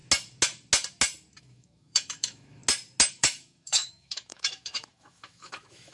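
Sharp metal-on-metal strikes on the steel spiral die of a chain-link fencing machine as it is tapped down into its mount. The strikes come in two quick runs of several, then turn into lighter clicks.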